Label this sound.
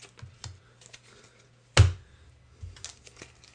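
foil wrapper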